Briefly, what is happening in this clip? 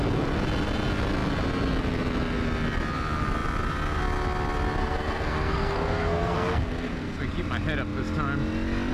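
Ducati Panigale V4 SP's 1103 cc V4 engine accelerating hard through the gears, the revs climbing again and again and dropping back at each quickshifted upshift.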